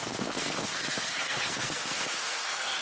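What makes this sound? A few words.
spray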